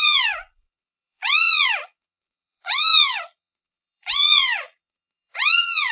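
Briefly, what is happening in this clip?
A kitten meowing over and over.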